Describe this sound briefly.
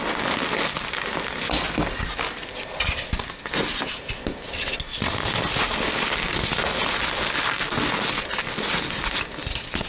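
Dyed gym chalk chunks being crushed and crumbled by hand into powder.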